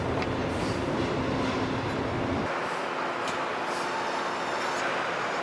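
Steady machinery noise and hiss of a car assembly plant floor, with a few faint light clicks; the deep rumble underneath drops away about two and a half seconds in.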